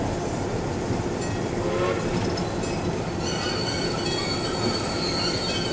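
Locomotive rolling with its engine running, heard from inside the cab, as the brakes are applied: a high, steady brake squeal comes in about one and a half seconds in and grows stronger as the locomotive slows.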